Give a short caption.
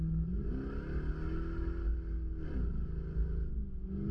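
Toyota Land Cruiser 200's 4.6-litre V8 (1UR-FE) under load driving on sand, its note repeatedly rising as it revs and dropping back.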